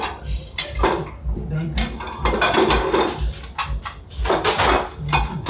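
Ceramic plates clinking and clattering as they are set down on a table and lifted in quick succession, with many short sharp knocks.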